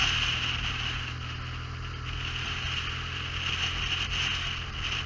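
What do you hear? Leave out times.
A vehicle engine running steadily, a low hum under loud rushing wind noise, as when riding a motorcycle at speed.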